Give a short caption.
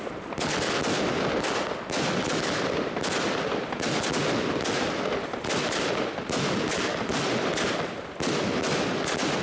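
Three linked Blackboxx firework batteries (cakes).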